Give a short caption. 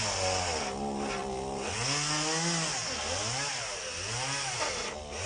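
Gasoline chainsaw idling.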